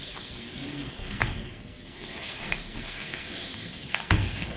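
Two grapplers' bodies shifting and rustling on foam puzzle mats, with a few short knocks and one louder thump near the end as a limb or body hits the mat.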